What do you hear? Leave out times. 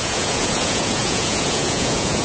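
Small surf breaking and washing over a sandy, rocky beach: a continuous rush of waves that slowly swells and eases, with wind rumbling on the microphone.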